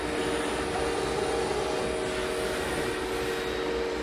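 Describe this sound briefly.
CNC lathe turning a grooved metal workpiece.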